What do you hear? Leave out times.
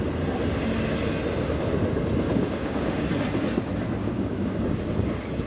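Double-stack container cars of a freight train rolling past close by, with a steady wheel-on-rail rumble and clatter. Brief high-pitched wheel squeals come and go several times.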